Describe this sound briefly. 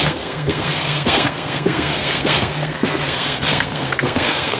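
Footsteps of a person walking along a wet tarmac lane, with rubbing and rustling from clothing and the handheld phone.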